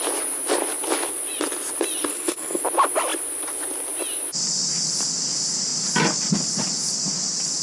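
Steady high-pitched insect drone with scattered rustles, clicks and knocks as a rolled canvas swag is pushed into its canvas bag and handled. About halfway through, the drone shifts to a lower pitch, and a couple of thumps follow near the end.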